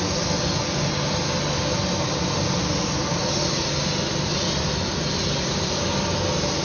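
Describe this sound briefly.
Steady air hiss of spray painting in a paint booth: a compressed-air spray gun and the booth's ventilation running together, with a steady mechanical hum underneath and no breaks.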